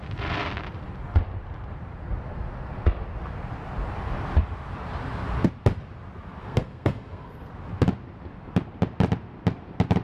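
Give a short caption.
Aerial fireworks shells bursting in a display, heard from a distance as sharp pops rather than deep booms.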